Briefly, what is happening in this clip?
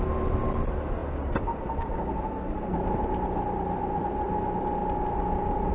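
Kart engine running hard at racing speed, a steady high drone that dips in pitch a few times as the throttle comes off and picks up again.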